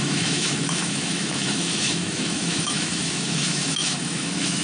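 Wooden spatula stirring sliced onions frying in coconut oil in an aluminium pan: a faint sizzle with a few sharp clicks of the spatula on the pan, the loudest about four seconds in. The onions are being sautéed toward golden brown.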